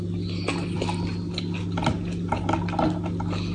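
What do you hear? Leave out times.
Close-up chewing and biting of a person eating flatbread by hand, with scattered crunchy clicks and crackles and a few sharper snaps. A steady low hum runs underneath.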